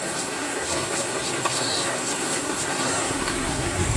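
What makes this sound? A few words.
insects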